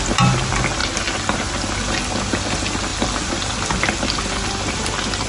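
Shrimp-paste bread sandwiches deep-frying in hot oil (about 175 °C): steady bubbling and sizzling with many small crackles. One louder knock about half a second in.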